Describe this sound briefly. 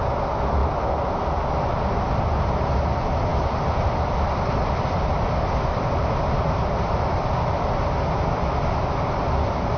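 Singapore MRT train heard from inside the carriage while running between stations.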